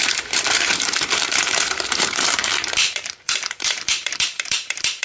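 Clear plastic bag crinkling around a plastic toy BB pistol. From about three seconds in, the pistol clicks sharply and regularly, about three times a second, as its trigger is worked over and over while it feeds its 6mm BBs badly.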